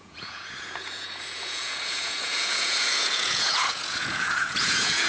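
Small electric RC rally car running on concrete: a hiss of motor and tyres that grows louder as it drives, with a whine that falls in pitch about four seconds in and the loudest stretch near the end.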